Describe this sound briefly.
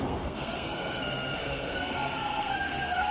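TTC T1 subway train running along a station platform.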